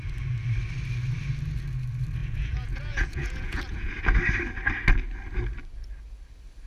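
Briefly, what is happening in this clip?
Skis running over snow with wind rushing across the pole-mounted camera's microphone.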